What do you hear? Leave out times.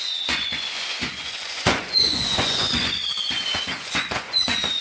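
A fireworks barrage.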